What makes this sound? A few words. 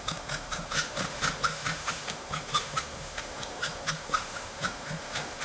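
pen on stamp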